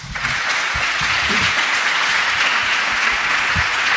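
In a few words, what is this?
applause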